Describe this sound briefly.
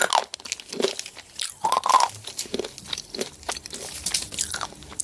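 Close-up chewing and crunching of baked edible clay, a person's mouth making irregular crisp crunches among softer wet mouth sounds.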